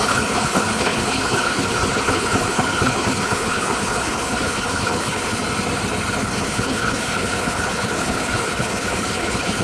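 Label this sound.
ice shaver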